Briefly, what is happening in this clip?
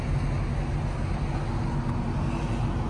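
A car engine idling steadily, a low, even hum with no change in revs.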